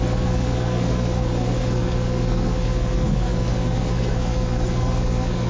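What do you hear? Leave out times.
Aquarium equipment running: a steady low hum with a constant watery hiss.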